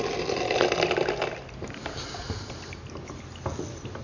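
Lever-arm citrus press crushing a lime half: a faint crackling squish as the fruit is squeezed and the juice runs out, lasting about a second and a half, then a few light knocks from the press.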